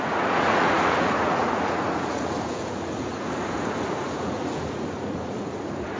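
A rushing wash of noise like wind or surf, swelling up in the first second and slowly dying away.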